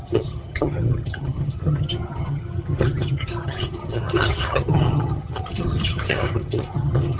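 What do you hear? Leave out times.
Close-miked eating by hand: wet lip smacks, sticky clicks and chewing of pork on the bone and rice, with soft low thumps now and then.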